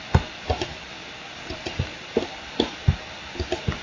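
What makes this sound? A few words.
mouse and keyboard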